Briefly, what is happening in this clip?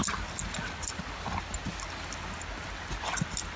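A Groenendael and a golden retriever play-wrestling in snow: faint scuffling and mouthing noises.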